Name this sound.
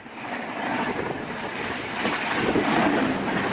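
passing train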